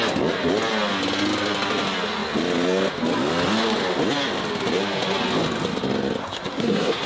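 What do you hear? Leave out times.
Enduro dirt-bike engines revving hard in repeated bursts as the bikes climb over giant tractor tyres, the pitch rising and falling again and again.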